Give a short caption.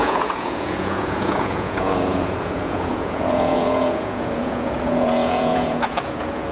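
Skateboard wheels rolling on concrete: a continuous rough roar with a few sharp clacks of the board.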